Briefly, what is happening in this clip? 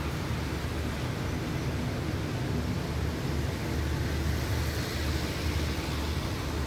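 State Railway of Thailand express train's passenger coaches rolling past along the platform.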